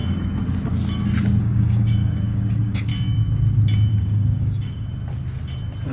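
A steady low mechanical hum runs throughout, with a few light clicks and knocks about a second in and again about three seconds in.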